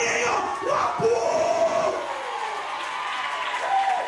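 A woman preacher's voice amplified through a microphone in long shouted calls, one held and sliding down in pitch about two seconds in, over the noise of a congregation.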